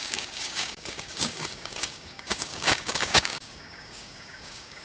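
Footsteps through dry leaf litter, an irregular run of crackling steps. About three and a half seconds in the sound cuts off abruptly to quieter ambience with a steady high-pitched whine and a few faint steps.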